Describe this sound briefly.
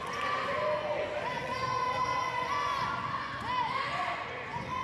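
Basketball game on an indoor court: a ball bouncing on the floor, sneakers squeaking in short pitched squeals, and players and spectators calling out, all echoing in a large sports hall.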